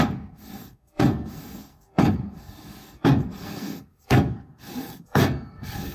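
Soft-faced hammer striking a van floor panel: seven sharp knocks, about one a second, each dying away quickly. The blows press bolt tips poking up beneath the panel into its underside, marking where to drill for the seat mountings.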